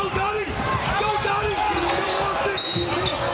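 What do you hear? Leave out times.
Arena sound of a live college basketball game: a basketball dribbled on the hardwood court over crowd chatter.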